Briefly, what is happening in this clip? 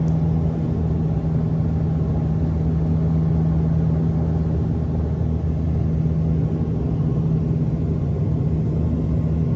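Turboprop airliner's engines and propellers heard from inside the passenger cabin: a loud, steady drone with a deep hum under it, on the landing approach with the landing gear down.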